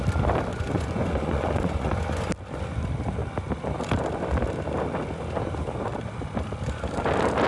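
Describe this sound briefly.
Motorcycle engine running while the bike is ridden along a rough dirt track, with wind on the microphone; the level rises and falls with the throttle.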